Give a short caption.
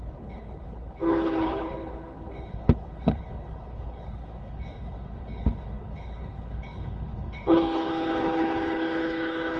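CSX freight train horn sounding at a grade crossing.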